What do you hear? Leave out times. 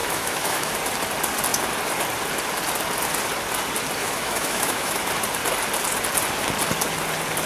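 Steady rain falling on a wet flat roof and balcony ledge, an even hiss with scattered sharper drop taps.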